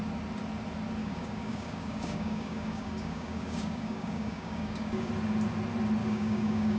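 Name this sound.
kitchen appliance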